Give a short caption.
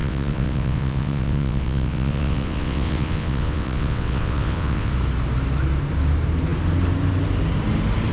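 Street traffic: a steady low rumble of cars running along the road.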